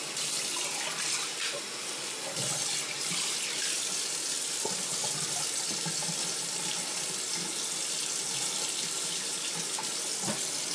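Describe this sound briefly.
Tap water running steadily into a bathroom sink while a shaving bowl is rinsed under it, with a few sharp knocks.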